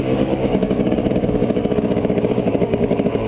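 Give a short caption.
Dirt bike engine running hard, its pitch rising and falling again and again as the throttle is opened and closed.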